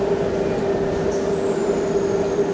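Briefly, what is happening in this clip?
Shinano Railway SR1-series electric train standing at a platform, its onboard equipment giving a steady hum with one constant tone over a low rushing noise.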